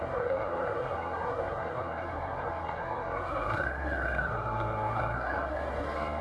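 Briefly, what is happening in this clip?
2006 Yamaha FJR1300's inline-four engine running under way, muffled by the closed waterproof camera case, with wind and road noise.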